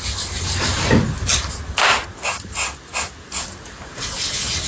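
Paintbrush working paint onto paper: a sharp tap about two seconds in, then a few brief soft dabs, over a faint low hum.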